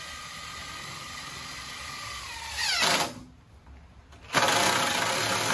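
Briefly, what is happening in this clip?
Cordless impact driver driving screws through a wooden block into a joist in several runs.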